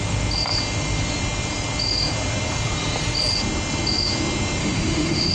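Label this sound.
insect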